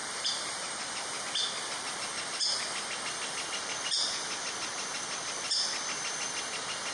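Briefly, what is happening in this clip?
A young female orange-backed woodpecker calling.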